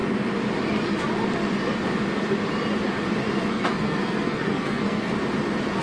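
Steady rush and hum of an Airbus A380 cabin's air-conditioning during boarding, with a low steady drone under it. A brief knock near the end.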